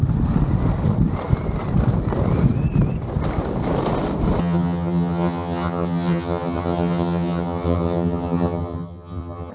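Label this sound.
wind noise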